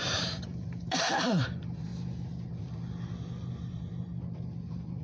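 A person sneezes once inside a car: a breathy intake, then a loud sneeze whose voice falls sharply in pitch. A steady low hum of the car's cabin runs underneath.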